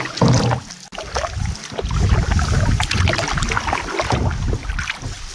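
Canoe paddle strokes in calm lake water, with splashing and dripping from the blade. From about one and a half seconds in, a low wind rumble sits on the microphone.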